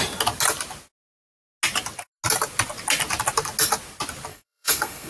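Typing on a computer keyboard: four short bursts of quick keystrokes separated by brief pauses, as short terminal commands are entered one after another.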